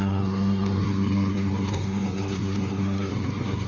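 Walk-behind gas lawn mower engine running at a steady speed.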